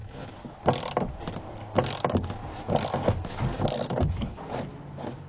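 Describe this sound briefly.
Ratchet wrench with a T50 Torx bit clicking in repeated strokes as it undoes a seat-belt anchor bolt, with the pawl ratcheting on each back-swing.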